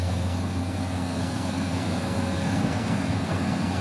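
Diesel engine of a Komatsu PC200 hydraulic excavator running steadily with a low drone while the machine swings a loaded bucket over a dump truck.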